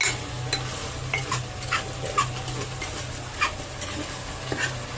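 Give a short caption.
A metal ladle stirring chicken in a thick, reduced sauce in a clay pot, with irregular clicks and scrapes of the ladle against the pot over a faint sizzle from the hot sauce. A steady low hum runs underneath.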